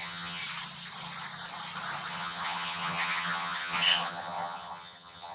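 Forest insects droning: a steady high-pitched whine without a break, with a brief sharp sound about three and a half seconds in.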